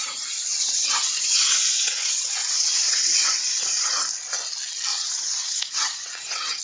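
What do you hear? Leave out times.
Sliced onions sizzling in hot oil in a black iron karahi, a steady hiss.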